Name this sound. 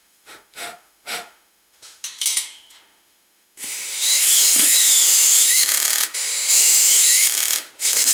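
cordless drill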